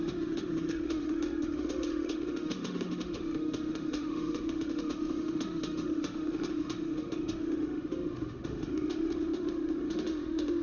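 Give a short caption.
A 1983 Maico 490's single-cylinder two-stroke engine running as the dirt bike is ridden, holding a fairly steady engine speed and dipping briefly a few times, with frequent clattering from the bike.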